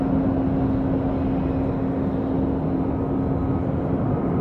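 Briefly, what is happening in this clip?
Boeing 777 airliner's twin jet engines at takeoff power as it lifts off and climbs away.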